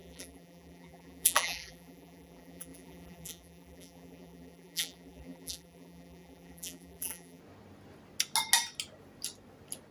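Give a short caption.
Metal spoon clicking and scraping against a ceramic bowl and pot, with a few brief wet eating sounds of soup being sipped and chewed. The clicks are short and scattered.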